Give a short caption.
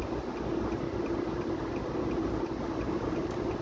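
Car driving at highway speed, heard from inside the cabin: steady road and engine noise with a constant drone.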